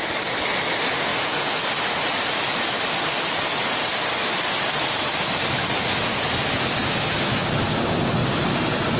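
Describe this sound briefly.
Heavy rain pouring steadily onto gardens and shed roofs, a dense even hiss.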